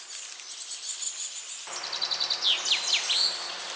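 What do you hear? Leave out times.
Woodland birds singing and chirping throughout.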